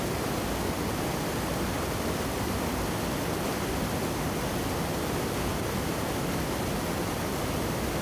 Farmland irrigation waterways
Zoom H2n MS+XY